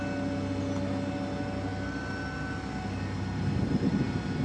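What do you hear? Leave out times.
Heavy construction machinery running with a low engine hum.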